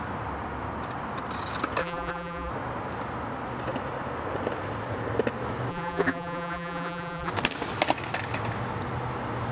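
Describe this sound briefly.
Skateboard on concrete.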